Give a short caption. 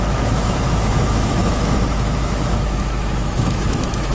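1924 Bullnose Morris Cowley's four-cylinder side-valve engine running on the move, with wind and road noise in the open car.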